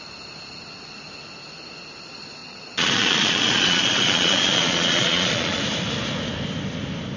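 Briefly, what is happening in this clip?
Single-engine F-35 fighter taking off on afterburner.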